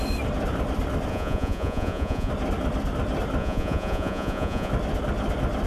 Severodvinsk, Russia - locomotive
Engine sound of the locomotive.
recorded on zoom h4n + roland cs-10em (binaural recording)
Звук работающего двигателя локомотива.